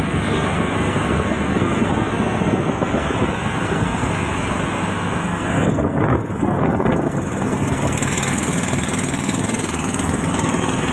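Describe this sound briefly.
Riding in an open auto-rickshaw in city traffic: the rickshaw's small engine running, with road and wind noise and a few horns honking.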